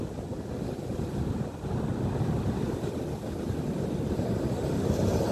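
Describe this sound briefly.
Heavy Atlantic surf breaking over rocks at high tide.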